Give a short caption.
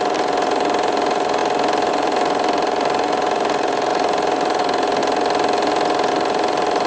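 Steady whir of a running 8mm film projector mechanism, an even mechanical hum with a strong mid-pitched tone that does not change.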